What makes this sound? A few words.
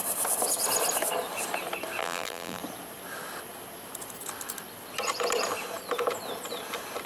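Allen wrench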